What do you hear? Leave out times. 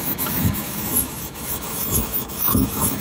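A dark drawing stick scratching and rubbing across a stretched canvas in quick, looping scribbled strokes.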